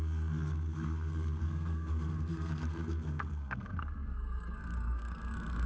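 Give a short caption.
X650F quadcopter's electric motors and propellers running in hover: a steady buzzing hum whose pitch wavers slightly as the throttle is corrected.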